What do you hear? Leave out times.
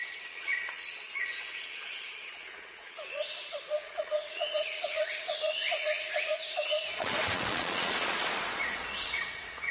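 Forest ambience of insects and birds.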